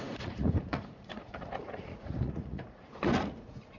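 A few light knocks and clatter, then one loud single thump a bit over three seconds in, a van door being shut.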